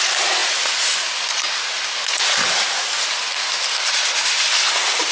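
Knife cutting a zander fillet away along the backbone, a faint rustle of the blade through the flesh with a few sharp clicks, loudest about one and a half seconds in, as it catches on the bones.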